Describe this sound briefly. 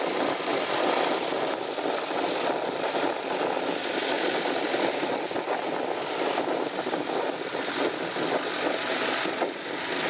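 Engines of a line of vintage tractors, Ford, Fordson and grey Ferguson models among them, running steadily as they drive past one after another, blending into one continuous engine sound.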